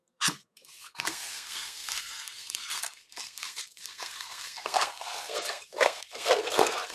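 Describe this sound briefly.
A diamond painting canvas and its paper cover crinkling and crackling as they are rolled up by hand, rolled back the opposite way. Two short crackles come first.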